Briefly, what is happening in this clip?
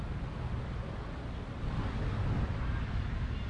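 Wind buffeting the camera's microphone in a steady low rumble, over a wash of street traffic that swells a little a couple of times.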